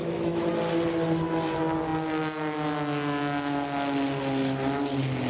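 Propeller-driven aerobatic stunt planes flying past, their engines droning, with the pitch dropping steadily through the second half as they pass by.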